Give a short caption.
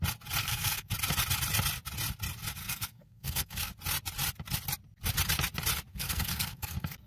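Peeled carrots being grated by hand on a metal box grater in a metal pot: rapid rasping strokes in a steady run.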